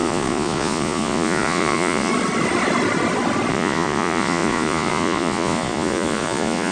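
Steady background hum and noise of a supermarket, with no distinct knocks from the cartons being put into the cart.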